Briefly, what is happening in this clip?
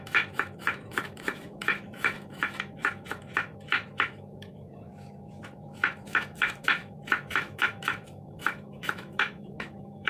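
Kitchen knife chopping garlic and shallots on a wooden cutting board.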